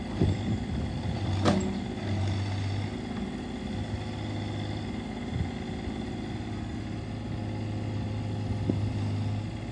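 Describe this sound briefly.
Caterpillar 301.8C mini excavator's diesel engine running, its note rising and falling with the hydraulic load as the boom and bucket work, with a few sharp knocks.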